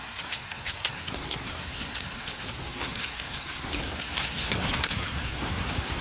Canton Park, Baltimore, MD, USA - Leaf in the Wind
Recorded with a Zoom H4n.